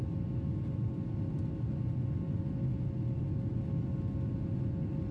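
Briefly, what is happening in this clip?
Boeing 737-800's CFM56-7B turbofan engines at takeoff thrust, heard from inside the cabin over the wing.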